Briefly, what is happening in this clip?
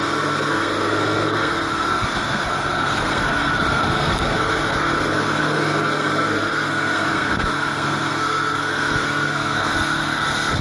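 Yamaha 115 outboard motor running steadily as the boat planes at speed. Sharp knocks from the hull slapping the chop come now and then.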